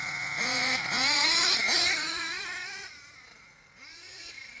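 Nitro engine of an HPI Savage RC monster truck (LRP Z.28R Spec 3 .28 with a three-chamber tuned pipe) revving in rising, high-pitched bursts as the truck pulls away across grass. The sound fades with distance after about three seconds, with one more rev near the end, further off.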